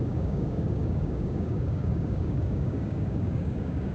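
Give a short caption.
Rough ocean surf still churned up after a winter storm: a steady low rumble of breaking waves.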